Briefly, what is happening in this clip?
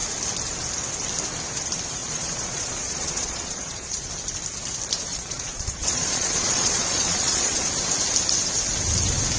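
Heavy monsoon rain falling steadily on gravel, puddles and plants, a constant hiss.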